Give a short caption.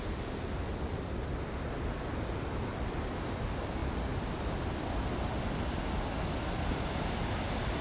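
Steady rushing roar of a large waterfall and the rapids below it, the water pouring over icy rock ledges.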